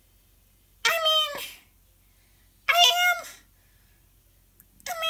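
Three drawn-out, high-pitched meows at about one, three and five seconds in; the last is the longest.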